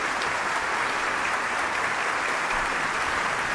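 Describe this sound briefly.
Audience applauding.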